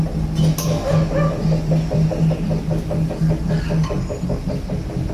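A motor or engine running steadily: a low hum with a fast, even rattle over it.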